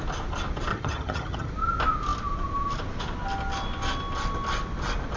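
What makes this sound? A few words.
ratchet wrench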